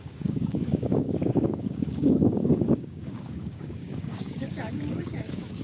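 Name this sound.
wind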